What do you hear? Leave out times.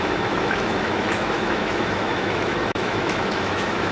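Red chili and tamarind curry gravy bubbling at a full boil in a pot: a steady bubbling hiss with scattered small pops.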